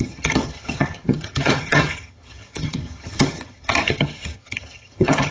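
Small cardboard board books being handled and set down on a table: a run of irregular taps and knocks with light rustling.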